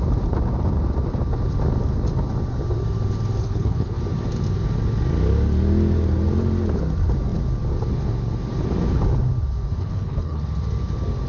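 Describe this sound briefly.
Side-by-side UTV engine running under way, heard from the cab, with wind on the microphone.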